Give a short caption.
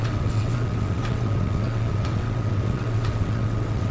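8mm film projector running.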